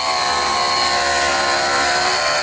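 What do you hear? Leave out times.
Handheld high-speed polisher running a yellow airway buffing wheel against an aluminum truck wheel in the aggressive cutting stage with brown rouge. A steady motor whine whose pitch wavers up and down, over the hiss of the buff on the metal.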